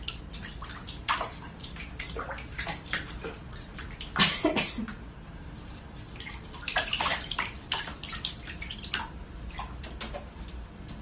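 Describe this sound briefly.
Small, irregular splashes and drips of shallow bathwater as two ferrets move and paddle around a bathtub, over a low steady hum.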